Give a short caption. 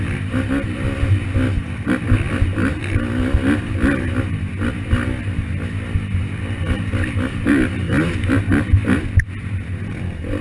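KTM dirt bike engine under way, its revs rising and falling with the throttle, with frequent knocks and clatter from the bike over rough ground.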